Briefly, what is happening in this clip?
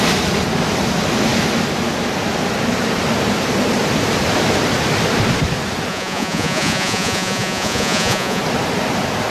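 Ocean surf breaking and washing over a boulder rock wall, with wind buffeting the microphone.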